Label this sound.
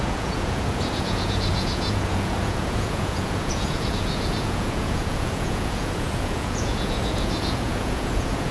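animal call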